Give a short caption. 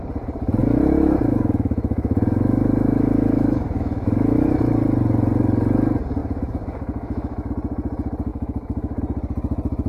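Yamaha TTR230 dirt bike's air-cooled four-stroke single-cylinder engine, heard from the rider's seat, revving up and easing off again and again as the bike is ridden. Several quick throttle blips rise and fall.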